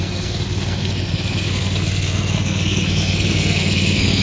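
A 4.75-inch-gauge ride-on miniature locomotive running along the track toward the listener: a steady low engine hum, with a hiss that grows louder over the last couple of seconds as it comes closer.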